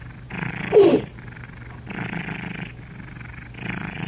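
Lilac point Siamese cat purring, swelling and fading in waves about every second and a half. About a second in, a short, loud yelp falls in pitch.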